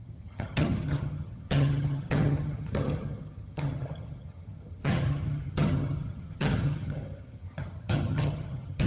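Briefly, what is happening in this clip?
A basketball thudding on a hardwood gym floor again and again at an uneven pace, each thud echoing through the large hall.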